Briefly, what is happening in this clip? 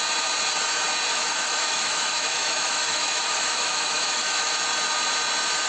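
A corded 2000 W heat gun running steadily.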